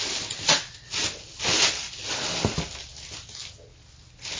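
Rustling and crinkling as clothes and packaging are handled inside a shipping box, with one sharp click a little under three seconds in.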